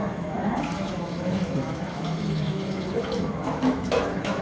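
Water poured from a steel tumbler into a hole in a mud floor, trickling and splashing. A couple of sharp knocks come about four seconds in.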